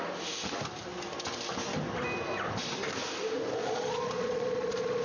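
Four-lane automatic packing machine running, with rapid mechanical clatter and clicks from its moving jaw assembly. About three and a half seconds in, a rising whine settles into a steady buzzing hum.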